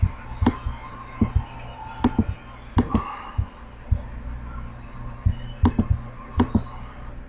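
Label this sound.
clicks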